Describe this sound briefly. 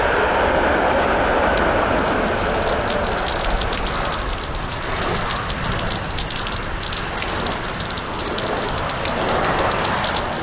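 Heavy rain falling, with fine drop ticks, over the rumble of jet airliner engines that swells and fades several times.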